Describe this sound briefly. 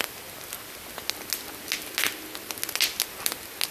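Wood campfire crackling faintly, with scattered sharp pops and snaps at an uneven pace.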